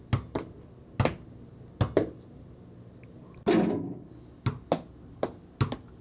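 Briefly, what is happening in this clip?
Basketball bouncing on a gym floor, struck in quick successive dribbles that echo around the hall.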